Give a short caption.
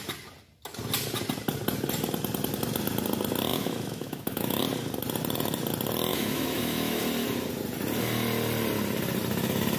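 Old 1970s go-kart's Power Bee two-stroke engine starting up.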